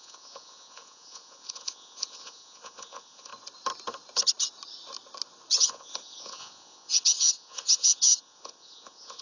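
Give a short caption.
Great tits pecking among sunflower seeds on a feeder tray: sharp clicks and taps, coming in quick runs.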